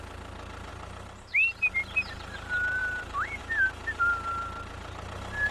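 Steady low engine hum, with a few whistled notes over it from about a second in: quick upward slides and short held notes.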